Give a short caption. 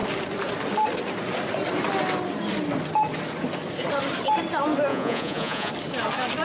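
Supermarket self-checkout.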